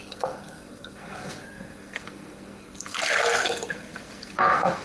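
Water poured from a glass mason jar into a ceramic planter, a splashing pour for about a second starting three seconds in. A sharp knock follows about half a second later, the loudest sound here.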